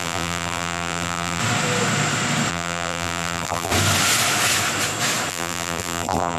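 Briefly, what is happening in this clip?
Vegetables stir-frying in a steel wok over a high gas flame: a steady hiss of sizzling and burner.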